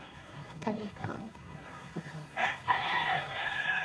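A rooster crowing once, one long call starting about two and a half seconds in and running to the end.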